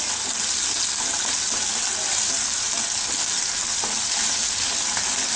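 Sliced onions and ginger-garlic paste sizzling steadily in hot oil in a nonstick kadai as they are sautéed, stirred with a spatula that clicks against the pan a few times.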